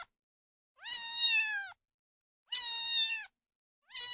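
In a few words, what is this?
kitten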